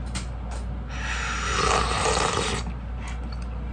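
A person slurping soup from a cup of tonkotsu cup ramen: one noisy slurp about a second in, lasting about a second and a half, after a couple of light clicks.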